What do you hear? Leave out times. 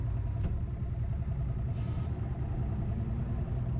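A 300XS outboard motor on a bass boat running at idle speed, a steady low hum with a fast even ticking.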